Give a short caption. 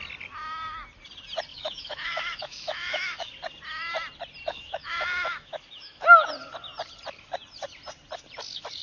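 Kangaroo calls.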